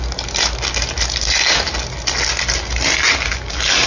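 Paper towel being crumpled and worked in the hands, in several short crinkling bursts, the loudest a little under halfway through.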